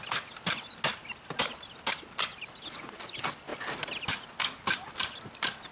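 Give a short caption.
Chickens clucking and peeping.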